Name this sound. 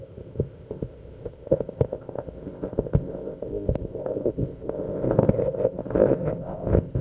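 underwater water noise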